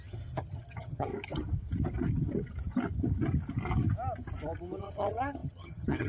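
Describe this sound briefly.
A carabao's hooves and a heavily loaded wooden sled sloshing and sucking through deep, wet rice-field mud, with repeated squelches and splashes. Indistinct voices are heard around it.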